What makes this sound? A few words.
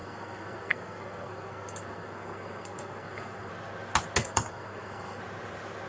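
computer keyboard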